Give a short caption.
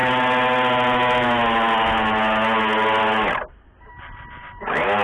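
Small boat engine running steadily.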